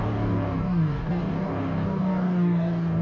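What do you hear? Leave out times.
The 7.0-litre LS7 V8 of a Camaro Z/28.R race car at hard throttle on track, heard from inside the cabin. Its pitch repeatedly climbs through the gears of the six-speed manual and falls away with shifts and braking.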